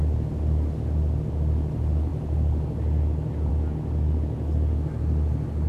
Farne Islands ... - Grey Seal Cruise ...
Grey seal cruise ... Inner Farne ... background noise ... open lavalier mics clipped to baseball cap ...